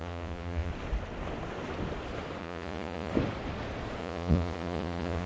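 Quad Mercury 300 outboards of a Prowler 42 catamaran running at speed through rough inlet chop, under a steady rush of water and spray. Two sharp thumps come a little over a second apart in the middle as the hulls slam through waves, with wind buffeting the microphone.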